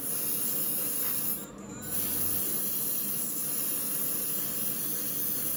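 Airbrush hissing steadily as it sprays paint, cutting out briefly about one and a half seconds in.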